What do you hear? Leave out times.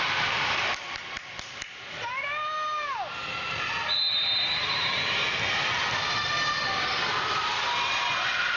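Indoor volleyball rally in an echoing gym: many voices calling and chattering.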